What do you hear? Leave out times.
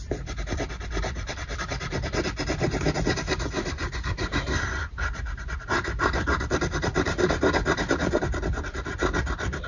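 Crayon scribbling rapidly back and forth on paper, colouring in a large area, with a couple of brief pauses in the strokes late on.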